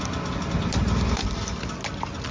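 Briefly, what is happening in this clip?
A car tyre rolling over and crushing crunchy objects. Scattered sharp cracks and snaps come first.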